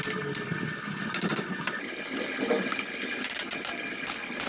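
Sharp metallic clicks and clinks of steel parts handled against a steel base plate. They come singly and in quick clusters of three or four.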